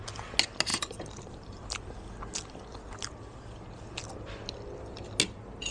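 A person chewing food, with irregular sharp clicks and scrapes of a metal spoon and fork against a ceramic plate; the loudest clicks come about half a second in and again near the end.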